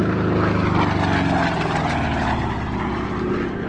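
Republic P-47 Thunderbolt's 18-cylinder Pratt & Whitney R-2800 radial engine and propeller in a flypast: a deep, steady drone that eases slightly in the second half.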